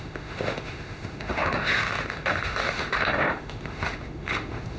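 Paper pages of a picture book rustling and crinkling as they are turned, loudest about two to three seconds in, with a few light taps.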